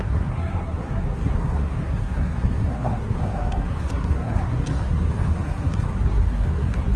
in the Park, Rode NT4+Zoom H4n
Sanzhong District, New Taipei City, Taiwan